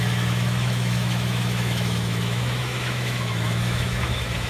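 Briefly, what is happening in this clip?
Polaris Ranger diesel UTV on rubber tracks, its diesel engine running steadily under load as it crawls through snow.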